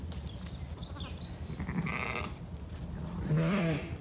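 A Zwartbles sheep bleats once, a short wavering call about three and a half seconds in.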